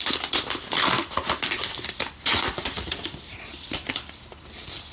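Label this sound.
paper envelope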